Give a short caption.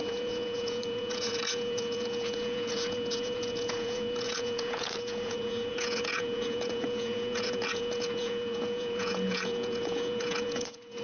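A steady mid-pitched hum with a fainter high whine over it, and scattered light clicks and taps from a pen and tape being handled on a wooden bench.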